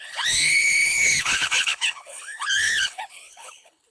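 High-pitched screaming in play: one long, very loud shriek of about a second, then a few short cries and a second shriek around three seconds in.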